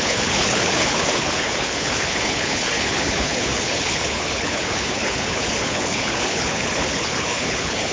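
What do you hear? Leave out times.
Steady rushing noise of surf washing onto a sandy beach, mixed with wind.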